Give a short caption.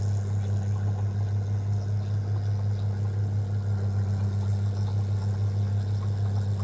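An engine running steadily with a constant low drone that grows slightly louder over the stretch.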